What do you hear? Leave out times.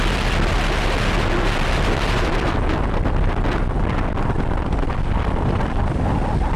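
Steady rush of wind on the microphone of a moving motorcycle, over road and vehicle noise.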